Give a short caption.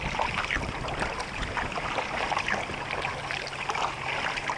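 Nordkapp sea kayak being paddled: the paddle blades dip and splash with dripping water, and water slaps along the hull.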